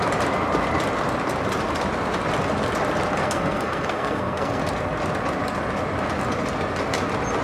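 O gauge three-rail model freight train rolling past on its track: a steady rolling rumble of wheels on the rails, with irregular clicks as the cars cross rail joints. A short, high steady tone comes in near the end.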